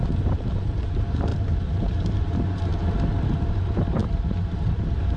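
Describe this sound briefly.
Wind buffeting the microphone of a camera on a moving bicycle: a steady, loud low rumble, with faint road noise and a few light clicks.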